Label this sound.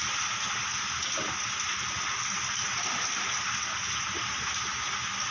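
rain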